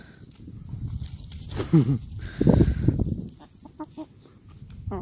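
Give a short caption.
Hens clucking while they peck at dug soil.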